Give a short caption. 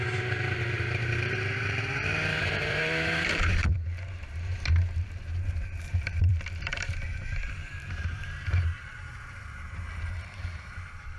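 2000 Polaris SKS 700 snowmobile's two-stroke twin engine running along at a fairly steady speed.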